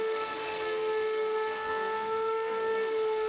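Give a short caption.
Bissell PowerForce Compact bagless upright vacuum cleaner running as it is pushed over a rug: a loud, steady, high motor whine, its pitch dipping briefly now and then.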